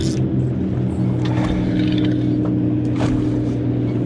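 Boat's outboard motor running steadily with a low, even hum, with a few brief clicks and knocks over it.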